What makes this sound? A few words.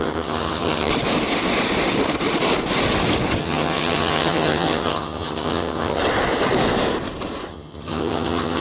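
wind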